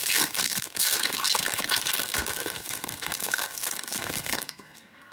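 A foil trading-card pack wrapper being torn open and crinkled by hand: dense, sharp crackling and ripping that stops suddenly near the end.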